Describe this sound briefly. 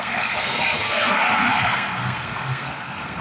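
A car passing by outside.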